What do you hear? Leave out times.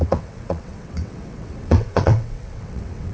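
A hand hex driver turns the small screws that clamp a tire onto an RC crawler rim, pressed hard against the workbench. A low rumbling of pressure and turning runs through.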